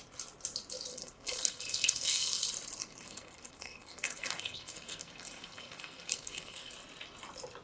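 Rust-remover liquid poured from a beaker into a plastic tub, splashing and trickling onto the bottom. The stream is heaviest about one and a half to two and a half seconds in, then runs lighter with a few splashes and stops near the end.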